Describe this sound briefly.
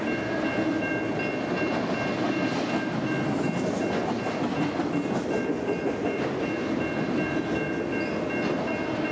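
Multilevel autorack freight cars rolling steadily past at close range, with continuous wheel rumble, body rattle and rail clicks. Steady high-pitched ringing tones sit over the rumble.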